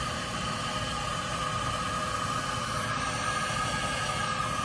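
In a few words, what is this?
hair dryer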